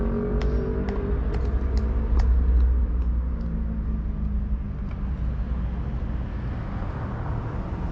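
A motor vehicle runs with a steady low rumble that swells about two to three seconds in and then eases off. Over the first few seconds there are several sharp knocks of tennis balls being struck.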